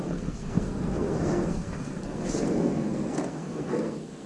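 Wind buffeting the microphone as a gusty, rumbling roar, easing about three and a half seconds in, with a few light knocks.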